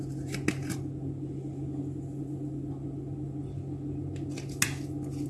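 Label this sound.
spice container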